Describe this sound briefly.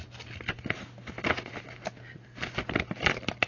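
Glued-on paper or plastic being peeled off the back of a steelbook case.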